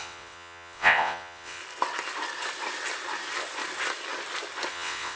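Onion-tomato masala sizzling in oil in a pressure cooker as yogurt is stirred into it, with a crackling hiss and small scraping ticks. Two sharp knocks about a second apart come near the start.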